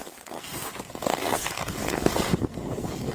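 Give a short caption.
Rushing, scraping noise of sliding down a packed snow run.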